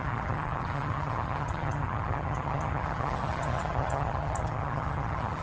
Petroleumhavenweg, Amsterdam, Nederland - Wasted Sound Alkion
With the wasted sounds project I am searching for sounds that are unheard or considered as noise.